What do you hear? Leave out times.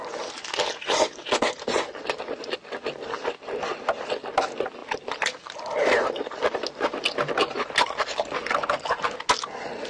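Close-miked eating sounds: wet chewing and lip smacking as rice and chicken curry are eaten by hand, a dense, irregular run of small smacks and clicks.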